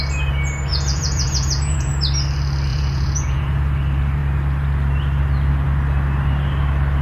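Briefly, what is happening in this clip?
Small songbirds chirping and singing, with a few bursts of rapid high trills, over a steady low rumble.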